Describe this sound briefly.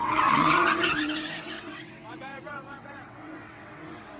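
Nissan 350Z's V6 held at high revs while it spins donuts, its tires squealing and smoking on the asphalt. The engine note and tire noise swell in four loud surges, each time the car comes round.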